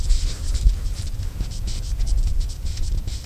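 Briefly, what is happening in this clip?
Irregular soft scratching and rustling of hands rubbing over skin and clothing during a face and neck massage, picked up close on a clip-on microphone, with low handling rumble.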